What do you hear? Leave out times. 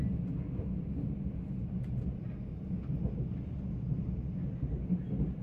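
Mugunghwa passenger train heard from inside the carriage while running: a steady low rumble of wheels on the rails, with occasional faint clicks.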